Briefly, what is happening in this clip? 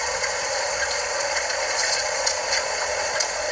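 Steady hiss with a few faint clicks, heard through a television's speaker.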